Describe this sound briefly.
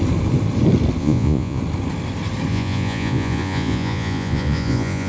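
Kubota rice combine harvesters running steadily while cutting rice, a continuous low engine hum.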